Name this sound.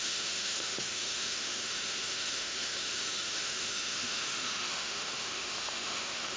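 frying steak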